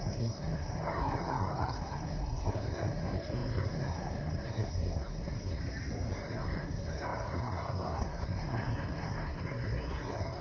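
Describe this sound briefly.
Night insects chirping in a fast, even, high-pitched pulse, over a low steady background noise.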